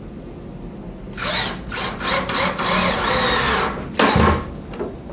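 Cordless drill driving a trim head screw through a wooden shutter frame and drywall into a wall stud, countersinking it. The motor runs for about two and a half seconds with a wavering pitch, then gives a short, louder burst.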